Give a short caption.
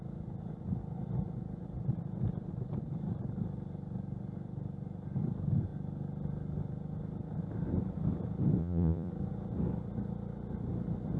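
TVS XL 100 HD moped's single-cylinder four-stroke engine running steadily while riding on a gravel road, with jolts and rattles from bumps in the road.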